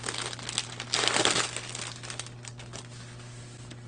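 Small plastic bags of diamond painting drills crinkling as they are handled, loudest in the first two seconds, then only faint rustles.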